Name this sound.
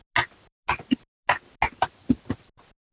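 keyboard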